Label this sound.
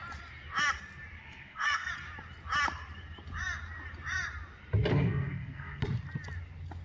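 crow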